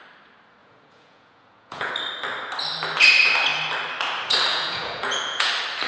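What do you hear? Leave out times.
Table tennis rallies: a plastic ball clicking back and forth off the players' paddles and the table in quick runs. Each hit rings briefly, and there are short pauses between points.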